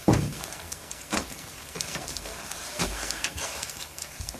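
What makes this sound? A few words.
footsteps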